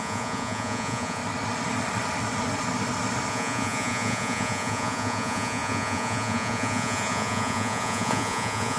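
Steady rushing noise of a 1920s Primus pressure stove's burner, burning evenly without a break.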